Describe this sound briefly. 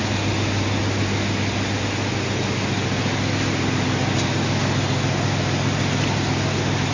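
Table-mounted belt conveyor with a green belt running: a steady low motor hum under an even hiss.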